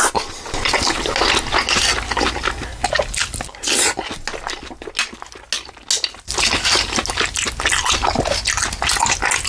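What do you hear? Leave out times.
Close-miked eating: a person biting and chewing food, with many small clicks and several louder noisy bursts.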